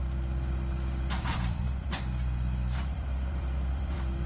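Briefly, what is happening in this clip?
Insects buzzing with a steady high whine.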